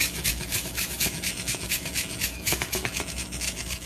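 A bar of white chocolate scraped against a metal box grater: rapid rasping strokes, several a second, that stop near the end.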